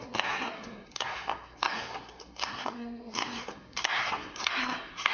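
A knife dicing a hot green pepper on a wooden cutting board: a run of sharp chops, roughly two a second.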